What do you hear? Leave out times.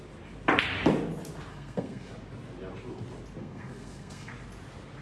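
Billiard balls rolled by hand in boccette clicking sharply against one another and against the cushions.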